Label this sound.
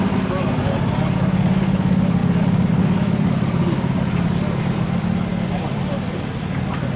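tractor engine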